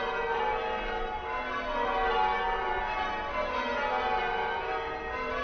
Bell ringing practice at St Mary & St Laurence Church in Bolsover